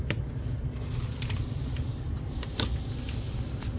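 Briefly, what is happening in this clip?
Steady low background hum with a few faint clicks and light rustles of handling.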